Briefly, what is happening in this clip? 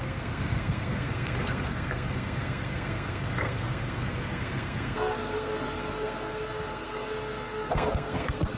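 The rotary engine of an RQ-7 Shadow unmanned aircraft being started: a few sharp clicks.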